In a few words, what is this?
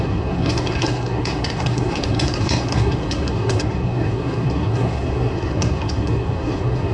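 kitchen knife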